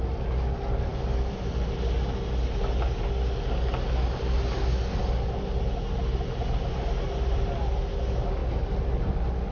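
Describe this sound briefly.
Sportfishing boat's inboard engines running steadily under way, a constant low drone with water rushing along the hull.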